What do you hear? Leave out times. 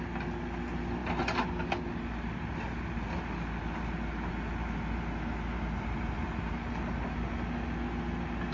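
JCB 3DX backhoe loader's Kirloskar diesel engine running steadily while the backhoe digs hard red soil.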